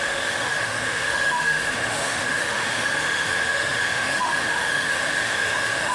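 EMD GT36HCW diesel-electric locomotive heard from the cab while running at speed. Its engine and the wheels on the rails make a steady rumble, with a steady high-pitched whine over it.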